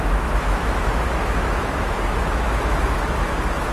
Innsbruck, Waltherpark am Inn Österreich - Frühling am Inn
waltherpark, vogelweide, fm vogel, bird lab mapping waltherpark realities experiment III, soundscapes, wiese, parkfeelin, tyrol, austria, walther, park, vogel, weide, fluss, vogel, wasser, inn, wind in blättern, flussgeräuschanpruggen, st.
Innsbruck, Austria, 12 March